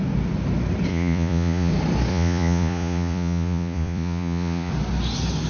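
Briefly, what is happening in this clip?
Go-kart running around an indoor track, heard from on board: a steady, loud motor and tyre drone with no let-up.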